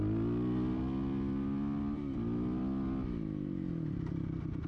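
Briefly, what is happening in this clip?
Kawasaki KLX 300R dirt bike's single-cylinder four-stroke engine under way, its pitch repeatedly climbing and dropping back as the throttle is worked.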